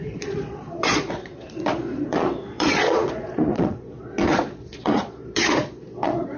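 A spoon scraping and knocking against a metal pan while stirring thin, watery pav bhaji, in about eight uneven strokes.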